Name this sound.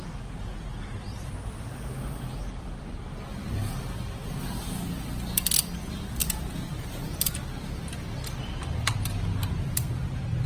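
torque wrench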